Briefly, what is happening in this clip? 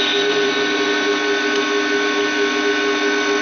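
Warco WM180 mini lathe running, its motor and gearing giving a steady two-note whine, while a carbide insert takes a light 0.25 mm cut in aluminium.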